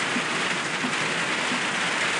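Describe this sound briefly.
Heavy rain pouring down in a steady, even hiss as it falls on the ground and outdoor surfaces.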